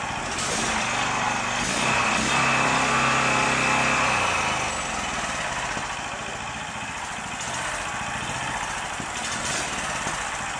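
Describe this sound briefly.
Brand-new small gasoline engine, fitted with a golf-cart clutch, on its first test run: a short burst of electric-starter cranking.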